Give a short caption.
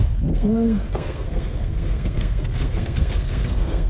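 Plastic rubbish bags and packaging rustling and crinkling, with small knocks, as gloved hands rummage through a full dumpster.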